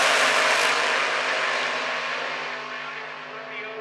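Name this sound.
drag racer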